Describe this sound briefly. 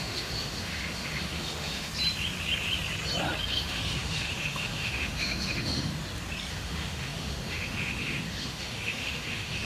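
Small birds chirping and singing continually in the reeds around a pond.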